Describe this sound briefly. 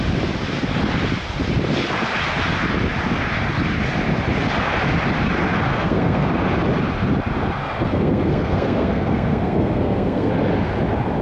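Boeing 787-9 twin-engine jet airliner landing.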